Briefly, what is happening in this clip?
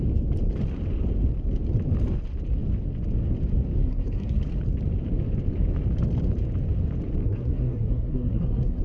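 Mountain bike descending a steep, sandy, rutted dirt trail at speed: a steady rumble of the tyres on the dirt, with many sharp clicks and knocks as the bike rattles over ruts and rocks.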